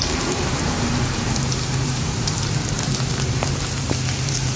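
Chopped garlic, kaffir lime leaves and chillies sizzling in hot oil in a wok, with scattered small crackles, over a low steady hum.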